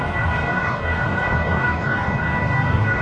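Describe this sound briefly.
Union Pacific freight train led by an SD70ACe approaching: a steady diesel engine rumble, with a steady high-pitched ringing through the first two-thirds.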